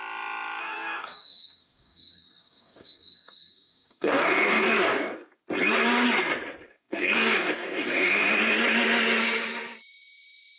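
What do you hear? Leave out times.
Vidia BL-001 vacuum blenders blending bananas with water. After a quieter hum.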